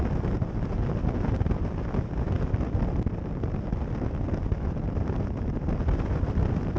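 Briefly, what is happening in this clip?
Steady wind blasting the microphone of a moving motorcycle, a loud, rough low rush with road and engine noise buried underneath.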